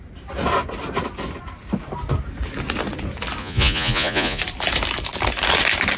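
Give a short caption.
A few faint taps and clicks.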